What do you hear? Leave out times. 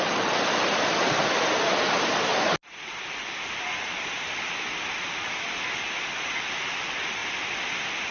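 Dzhur-Dzhur waterfall: a steady rush of falling water.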